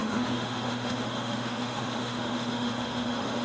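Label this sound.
bandsaw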